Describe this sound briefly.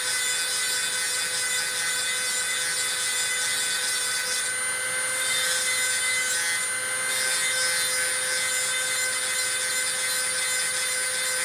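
Dremel rotary tool running at high speed with a small grinding stone bit against a metal ring held in pliers: a steady high whine over a gritty grinding hiss.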